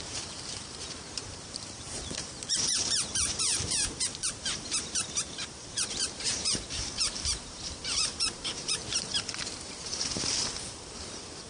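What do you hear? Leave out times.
A mouse squealing in distress as a racer snake holds it.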